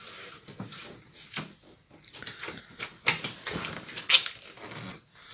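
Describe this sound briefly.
Interior door panel of a 1978 Pontiac Trans Am being pulled off the door by hand: an irregular series of sharp snaps and creaks as the old retaining clips pop loose and the cardboard-backed panel flexes.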